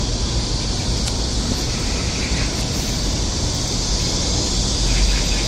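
Steady outdoor background noise: a low rumble and a faint high hiss, with no distinct sound standing out.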